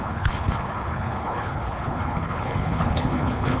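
Warm engine oil running out of a mower's oil drain hose in a steady stream, with a short click about half a second in.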